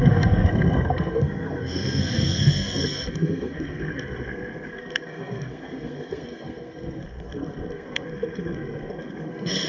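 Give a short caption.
Scuba diver breathing through a regulator underwater.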